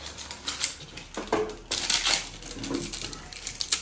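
Cardboard packaging being handled and pulled apart by hand: a small box and its inner tray sliding, scraping and clicking, with a louder rustle about one and a half seconds in.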